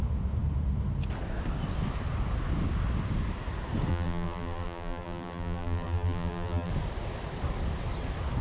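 Wind buffeting the microphone, an uneven low rumble, with a steady rushing hiss that joins about half a second in.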